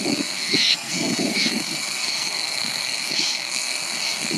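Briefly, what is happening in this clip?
A steady high-pitched insect chorus that swells briefly a few times, with gusts of wind buffeting the microphone.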